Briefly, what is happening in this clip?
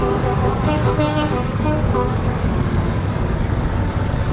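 Lorry tractor units driving past in a convoy, their diesel engines running, with truck air horns sounding several times.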